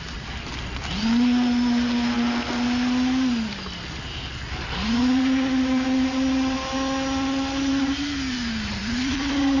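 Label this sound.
concrete vibrator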